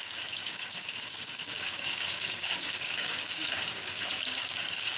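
Semolina-coated pomfret deep-frying in hot oil, a steady, even sizzle.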